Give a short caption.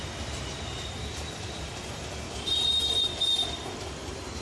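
Steady roadside traffic rumble.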